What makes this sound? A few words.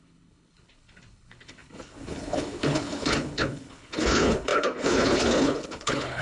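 impact wrench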